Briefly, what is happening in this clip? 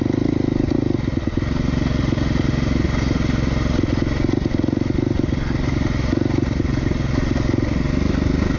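A motor vehicle engine running continuously under way, its pitch shifting up and down a little with the throttle.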